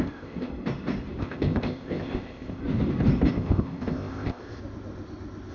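A 719 series electric train running, heard from inside the passenger cabin: a steady low rumble with irregular clacks of the wheels over rail joints.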